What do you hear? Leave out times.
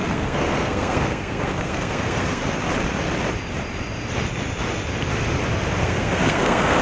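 Wind buffeting an action camera's microphone as it moves along a gravel road, a heavy low rumble.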